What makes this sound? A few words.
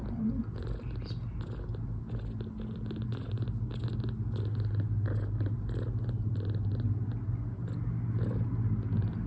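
kitten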